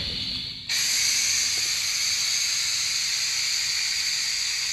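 Pneumatic vacuum fluid extractor hissing steadily as compressed air drives it, drawing old brake fluid out of a master cylinder reservoir. The hiss starts suddenly about a second in.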